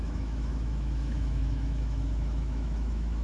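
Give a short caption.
Eight-wheel amphibious ATV's engine running steadily while it drives through river water, a low drone with a deep rumble underneath.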